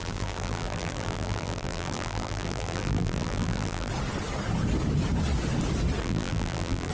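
Steady rain with low rolls of thunder, one about two and a half seconds in and a longer one a couple of seconds later.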